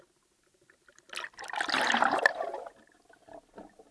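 Sea water splashing and gurgling over the camera as a spearfisher duck-dives beneath the surface, a loud rush in the middle that dies away into a few soft underwater knocks.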